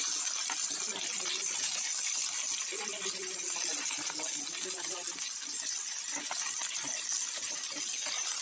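Boneless chicken pieces sizzling steadily in butter in a frying pan over a high gas flame. Light scrapes and ticks of a metal spoon come through as the pieces are turned over.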